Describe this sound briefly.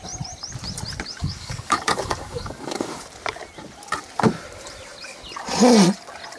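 Scattered light clicks and knocks of syringes and small plastic medicine boxes being handled.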